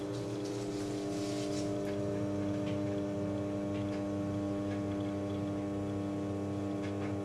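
Electric potter's wheel motor running with a steady, even hum as a bowl is thrown, with a few faint wet clay squelches from the hands.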